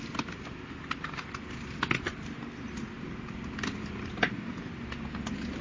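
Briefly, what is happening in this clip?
Small screwdriver clicking and ticking against tiny screws as they are driven back into a laptop's bottom cover.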